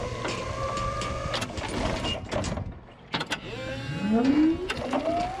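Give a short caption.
Small 36-volt electric forklift.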